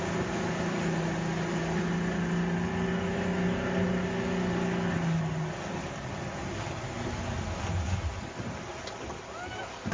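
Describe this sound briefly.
Motorboat engine running at speed while towing, over a steady rush of wind and water wash.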